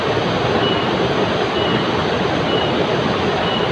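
River water rushing steadily over rocks in shallow rapids, with a jenggeret insect's faint, short high chirp repeating about once a second.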